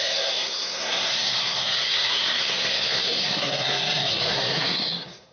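Angle grinder running at full speed with no load, a steady high whine, in a test run of its newly fitted switch. About four and a half seconds in it is switched off and winds down.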